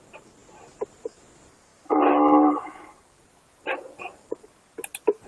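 A single steady animal call about two seconds in, lasting about a second and fading, with faint scattered clicks around it.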